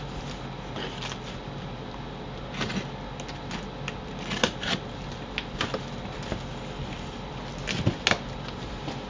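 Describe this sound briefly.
A large cardboard box being opened by hand: scattered scrapes, rustles and knocks of the cardboard flaps and a utility knife cutting along the box edge, over a steady low hum.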